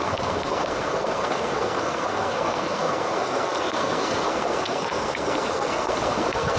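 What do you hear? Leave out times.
Mountain stream running steadily, a constant rushing of water over rocks, with a few short sharp clicks from eating scattered through it.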